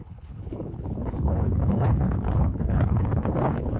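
Wind buffeting the phone's microphone as a low, gusty rumble that swells about a second in and stays loud, after a short laugh at the start.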